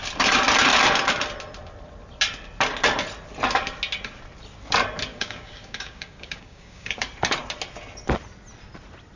Wedding Berlin Zaun Orthstraße
A fence near the Panke.
Berlin, Germany, April 2011